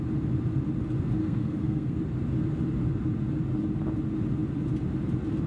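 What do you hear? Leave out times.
Steady cabin drone of a Boeing 747-400 in flight, heard from a window seat over the wing: engine and airflow noise making a low, even hum.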